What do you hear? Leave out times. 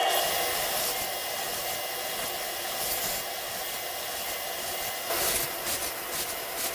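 Table saw running with a steady hum while a board is pushed over the blade again and again, nibbling out the waste of a half lap joint in a rapid series of short cuts.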